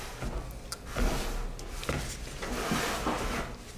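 Spatula stirring and scraping thick soap batter around a plastic pitcher, mixing purple colorant into cold process soap, with a couple of short knocks against the pitcher.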